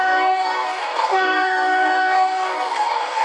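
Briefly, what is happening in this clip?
Beier SFR-1 sound module playing a simulated Kenworth W900 diesel truck engine, running steadily through its small speaker with no deep bass.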